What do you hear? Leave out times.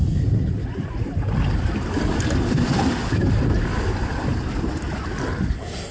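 Wind buffeting the microphone and sea water lapping against a small boat's hull, a steady low rumble.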